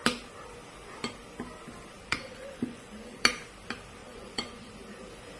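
A metal spoon scraping cake batter off the sides of a glass bowl, clicking against the glass about a dozen times at uneven intervals.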